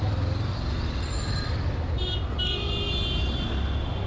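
Motorcycle running along a road, with a steady low rumble of engine and wind on the microphone. About two seconds in, a vehicle horn honks twice: a short toot, then a longer one of about a second.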